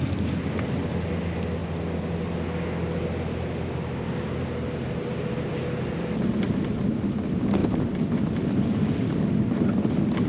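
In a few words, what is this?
engine drone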